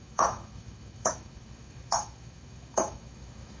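A man clicking his tongue in a steady rhythm, five sharp clicks a little under a second apart, imitating the tick-tock of a swinging grandfather-clock pendulum.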